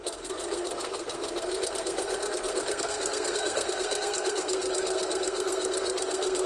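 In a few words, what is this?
sewing machine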